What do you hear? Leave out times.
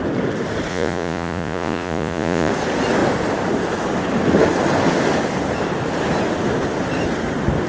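Sea waves washing against a rocky shore, a steady rush that swells louder several times, with wind buffeting the microphone.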